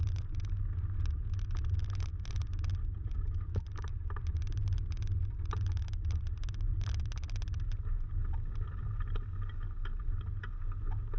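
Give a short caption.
Wind buffeting the microphone of a camera mounted at the masthead of a sailing dinghy: a loud, steady low rumble.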